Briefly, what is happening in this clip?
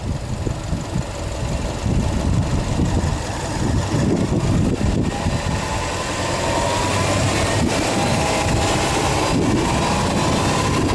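Subaru Impreza WRX STI's turbocharged EJ25 flat-four being revved while parked.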